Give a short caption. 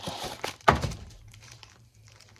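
A cardboard ice-cream box being torn open and a plastic bag of frozen ice-cream bars pulled out, crinkling and rustling.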